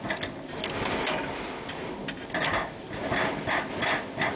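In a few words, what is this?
loose object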